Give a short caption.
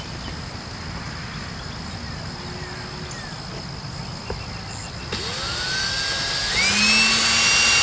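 Cordless drill driving screws into a plastic shelter.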